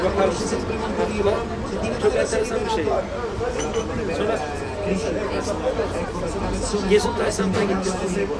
koeln, luebecker str, italian bar - outside, public viewing
waiting for dinner (spaghetti carbonara). world championship on every tv in town.